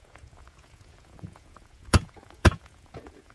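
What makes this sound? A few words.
chopping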